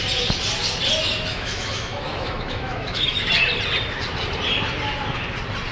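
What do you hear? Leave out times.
A flock of exhibition budgerigars chattering all at once, many birds overlapping.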